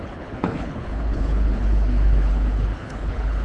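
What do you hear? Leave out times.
City street traffic noise heard while riding along the road.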